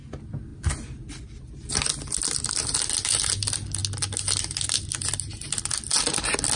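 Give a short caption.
Foil wrapper of a trading card pack being torn open and crinkled by hand.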